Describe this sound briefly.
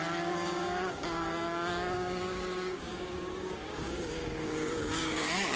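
Several dirt-track racing motorcycle engines running hard together, their pitch rising and falling as the bikes accelerate and back off through the turns.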